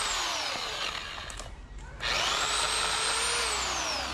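Portland electric pole saw's motor and chain run in two bursts about two seconds apart. Each is a high whine that falls in pitch as the motor winds down.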